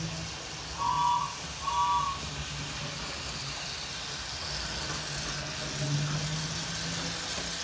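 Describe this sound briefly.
Model steam locomotives (Bachmann 4-4-0s) running on the track: a steady whirr of small electric motors and gearing, with a low hum that swells and fades as they go round.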